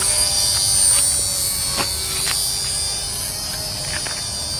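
Tiny electric motor and propeller of a Flyzone Fokker D.VII ultra-micro RC biplane at full throttle just after hand launch: a high-pitched buzzing whine that slowly fades as the plane climbs away.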